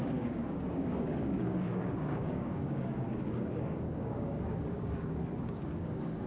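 Loud, steady jet aircraft engine noise.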